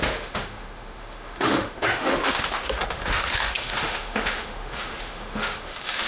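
Plastic grocery and produce bags crinkling and rustling in irregular bursts as groceries are handled and put away.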